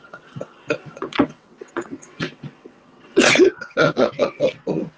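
A man laughing hard in short bursts, with a loud cough-like outburst about three and a half seconds in, followed by quick pulses of laughter.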